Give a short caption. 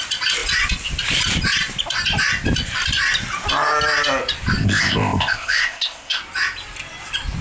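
Sheep and goats bleating.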